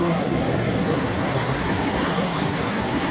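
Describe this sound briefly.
Ferrari 599 GTB Fiorano's V12 engine running at low revs as the car creeps along in slow traffic, over general street traffic noise.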